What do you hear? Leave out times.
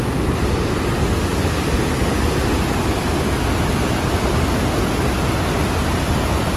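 The Lower Falls of the Yellowstone River rushing over its brink close by: a loud, steady rush of falling water, heaviest in the low end.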